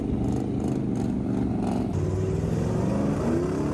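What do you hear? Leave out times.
Pickup truck engines revving hard while the trucks drive and spin their tyres through deep mud. The pitch winds up and falls back several times.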